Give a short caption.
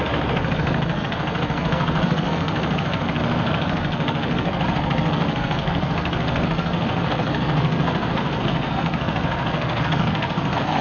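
Small stationary engine running steadily, belt-driving a green forage chopper-grinder whose rotor spins with nothing fed in yet, a dense, even mechanical din.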